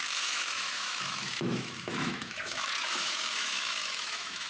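Power drill with a long masonry bit running against a brick wall, chipping plaster out of the groove around an old embedded electrical wire, with a sharp knock about one and a half seconds in.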